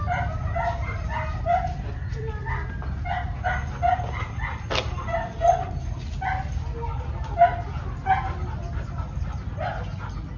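Dogs at play giving a string of short, high yips and barks, about two a second, with one sharp click about four and a half seconds in.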